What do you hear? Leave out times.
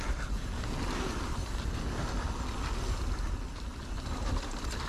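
Enduro mountain bike ridden fast down a rough bike-park trail: constant clattering and rattling of the bike over roots and rocks, with many sharp knocks, over a steady low rumble of wind on the microphone.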